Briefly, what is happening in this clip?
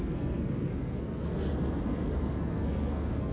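Steady cabin noise inside an Airbus A319 airliner: a loud, deep rumble with airflow hiss.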